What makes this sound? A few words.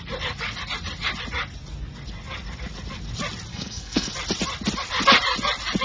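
bear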